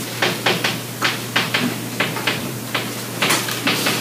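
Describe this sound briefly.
Chalk on a chalkboard.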